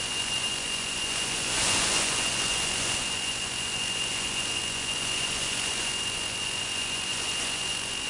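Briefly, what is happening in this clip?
Steady hiss with a constant high-pitched whine and a few brief crackles, picked up by the Bixler 2 FPV plane's onboard video-link audio in flight.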